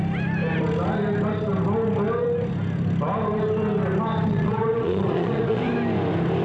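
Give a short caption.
Front-wheel-drive figure-eight race cars' engines idling steadily while stopped together on the track, with indistinct voices over the top.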